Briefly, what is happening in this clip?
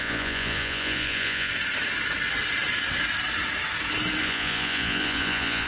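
Model trains running on the layout's metal track: a steady mechanical whir of small electric motors and wheels on rail.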